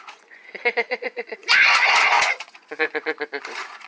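A child giggling in quick repeated bursts, with a loud breathy burst of laughter about two seconds in.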